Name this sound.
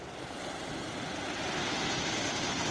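ocean waves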